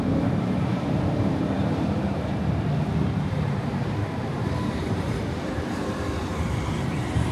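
Steady city street traffic noise from passing vehicles, mostly low-pitched and even, with no single event standing out.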